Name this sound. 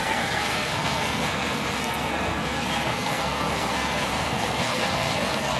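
propane torch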